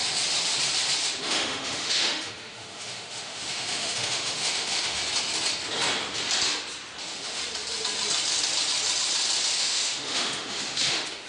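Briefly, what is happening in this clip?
Automatic chain link fence machine running.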